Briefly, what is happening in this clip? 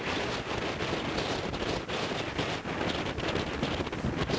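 Strong wind buffeting the microphone on the deck of a boat in choppy water, with waves washing alongside.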